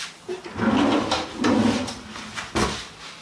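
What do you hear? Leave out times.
A kitchen drawer being opened and shut and a wooden spoon taken from it: scattered knocks and a rummaging clatter.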